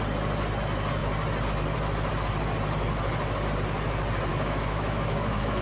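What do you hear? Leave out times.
Engine of a snow-plough vehicle running steadily under way, heard from inside its cab.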